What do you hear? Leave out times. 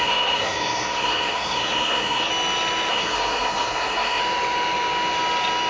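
Small handheld vacuum cleaner switched on.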